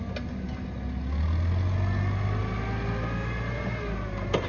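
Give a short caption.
The propane engine of a 2002 Tailift FG25C forklift running, its pitch rising and falling as it drives and manoeuvres.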